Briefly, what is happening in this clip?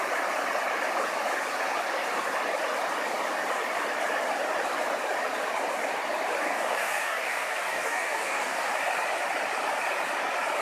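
Floodwater rushing: a swollen, muddy stream in spate after heavy rain, loud and steady.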